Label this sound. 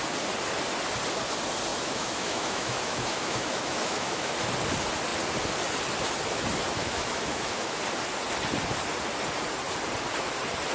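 running water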